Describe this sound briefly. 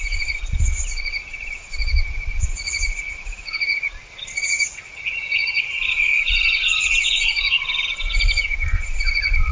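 Insects chirping in a steady, evenly spaced rhythm.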